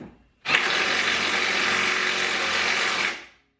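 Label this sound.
power tool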